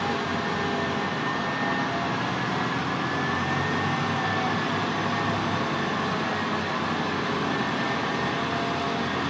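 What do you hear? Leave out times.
Diesel engine of a Liebherr LTM 1100-5.2 all-terrain crane running steadily, with a faint high whine that wavers slightly in pitch.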